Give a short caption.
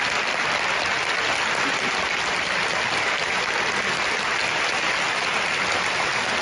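A large audience applauding steadily.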